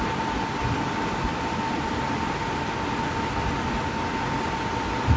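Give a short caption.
Steady background hiss with a thin, steady high tone running under it, broken by a few soft low thumps.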